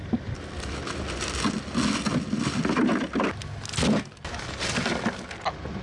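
A clear plastic bag crinkling and crackling as it is handled and shaken open, flapping in strong wind that buffets the microphone with a low rumble.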